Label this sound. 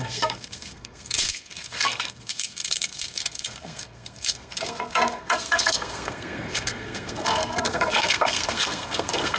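hand saw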